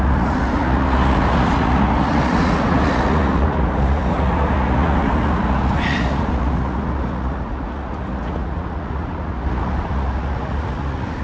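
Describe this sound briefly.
Road traffic noise: cars running and passing close by on a busy urban road, a steady rumble that swells and eases as vehicles go by.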